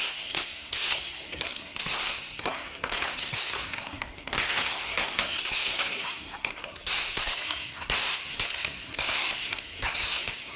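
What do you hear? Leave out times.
Fireworks going off at close range, crackling and popping in a dense, unbroken run of sharp cracks.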